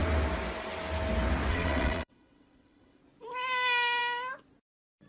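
Low rumbling noise and hiss that cuts off suddenly, then a tabby cat gives one drawn-out meow, about a second long and steady in pitch.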